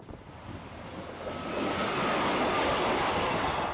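A Siemens Desiro diesel multiple unit passing at speed: the rush of its wheels on the rails grows louder as it approaches and is loudest in the second half as it goes by, with a faint whine that drops in pitch as it passes.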